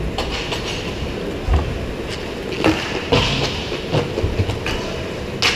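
Inline skate wheels rolling on plastic sport-court floor tiles with a steady rattling rumble, broken by several sharp clacks from hockey sticks and puck, the loudest a little before and after three seconds in and near the end.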